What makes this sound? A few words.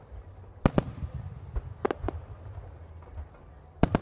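fireworks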